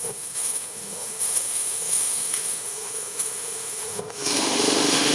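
Outdoor forest ambience with a steady high insect hiss and a few faint clicks. About three and a half seconds in, a louder, lower sound comes in and holds.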